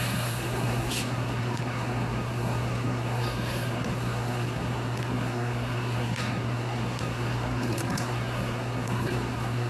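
Small sharp clicks and taps of clear acrylic case pieces being handled and pressed onto a controller, the clearest about six seconds in, over a steady low hum.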